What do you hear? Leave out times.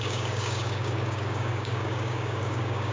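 Milk pouring from a plastic packet into a steel saucepan in a steady stream, with a few small clicks later on, over a constant low hum.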